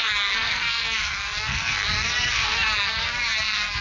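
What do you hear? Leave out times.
Small two-stroke model engines of control-line combat airplanes running flat out with a high-pitched buzz. The pitch wavers up and down continuously as the planes circle the pilots.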